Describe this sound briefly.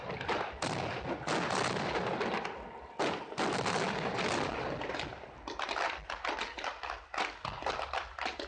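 Aerial fireworks bursting in quick succession: a dense run of bangs over continuous crackling.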